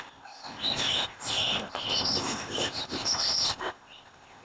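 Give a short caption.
Birds chirping in a run of short, high calls.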